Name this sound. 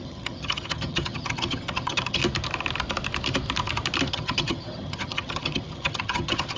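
mechanical keyboard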